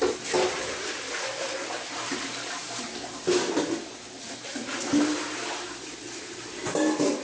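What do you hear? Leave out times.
Kitchen clatter.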